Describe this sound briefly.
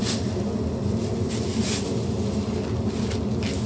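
Hotteok (Korean sweet filled pancakes) sizzling steadily as they fry in shallow oil on a flat griddle, over a steady low hum. Scattered sharp clicks and scrapes come from metal tongs pressing and turning the pancakes.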